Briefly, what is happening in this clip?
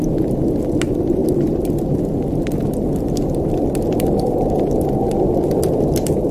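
Wood fire crackling in a fireplace.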